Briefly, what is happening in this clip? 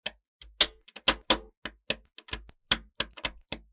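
Small magnet balls clicking and snapping together as rows and layers are pressed into place by hand.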